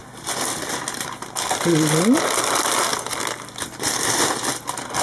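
Plastic zip-lock bags full of faceted crystal bead necklaces crinkling as a hand presses and handles them.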